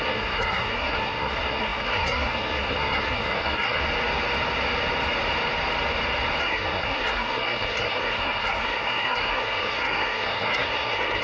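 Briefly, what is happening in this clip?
CB radio receiver putting out steady static hiss between transmissions, with a few faint steady tones in the noise.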